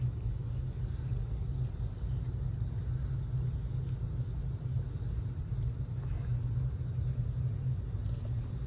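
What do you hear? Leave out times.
A steady low rumble with no clear rhythm or pitch change, and a few faint, soft higher sounds over it.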